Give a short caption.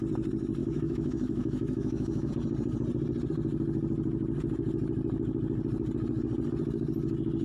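Motorcycle engine heard from the rider's seat, running at low, steady revs.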